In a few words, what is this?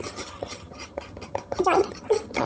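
knife scraping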